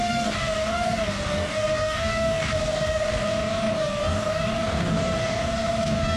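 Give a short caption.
5-inch FPV quadcopter on a 6S battery in flight.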